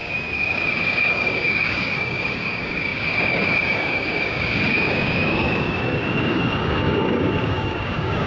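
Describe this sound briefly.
An A-10 Thunderbolt II's twin General Electric TF34 turbofans running in flight: a steady high whine over a dense jet rumble.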